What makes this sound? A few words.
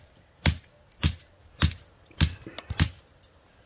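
knocking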